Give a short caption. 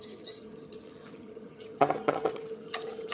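Wire whisk stirring soft cream cheese into thick dulce de leche in a metal pot.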